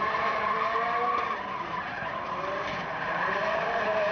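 Yellow Subaru BRZ's flat-four engine revving up and down as the car drifts, with the tyres squealing and skidding on the asphalt.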